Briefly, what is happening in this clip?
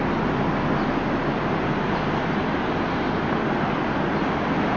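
Jet aircraft engine noise at an airport.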